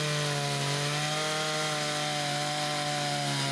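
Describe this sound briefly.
Stihl MS 660 two-stroke chainsaw on a chainsaw mill running steadily under load, ripping lengthwise through a squared timber beam.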